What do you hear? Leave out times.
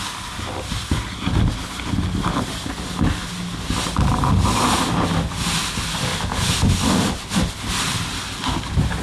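A large latex balloon being handled: irregular rubbing and squeaking of the rubber against hands and fur, with soft knocks.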